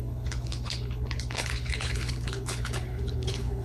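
Thin plastic packaging crinkling as it is handled, giving a run of light, irregular crackles.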